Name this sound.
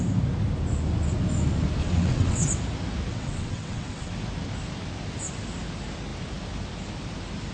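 bird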